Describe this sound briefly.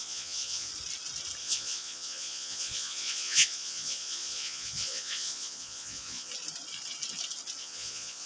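Pasta sizzling in a frying pan over the flame, with the clicks and scrapes of a spatula stirring it against the pan.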